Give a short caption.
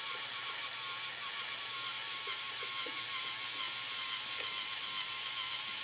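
LEGO Mindstorms NXT servo motors and plastic gear trains whirring steadily as the stair-climbing robot lifts its front track unit.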